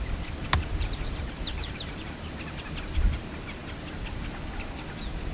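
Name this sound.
birds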